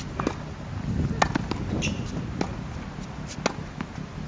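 Tennis ball being struck by rackets and bouncing on a hard court during a rally: sharp pops about once a second.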